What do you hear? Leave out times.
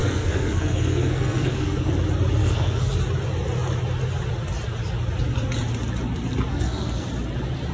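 Low, steady rumble of street traffic, with the hum of vehicle engines.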